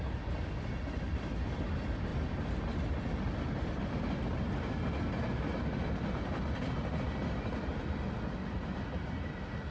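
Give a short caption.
Freight cars of a long mixed manifest train (boxcars, tank car, gondolas) rolling past.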